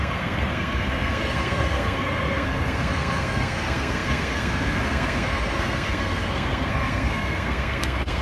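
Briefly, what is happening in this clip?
Airbus A320 jet engines at taxi idle: a steady rumble with faint whining tones as the airliner rolls slowly toward the gate.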